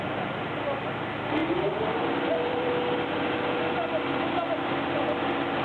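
A fire truck's engine rises in pitch about one and a half seconds in, then holds a steady hum, over a constant rushing background and people's voices.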